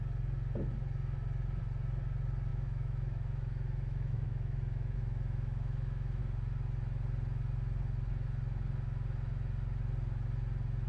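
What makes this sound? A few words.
boat engine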